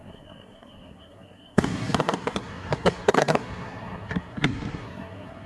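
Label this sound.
fireworks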